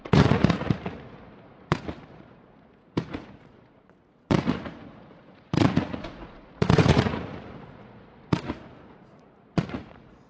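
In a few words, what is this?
fireworks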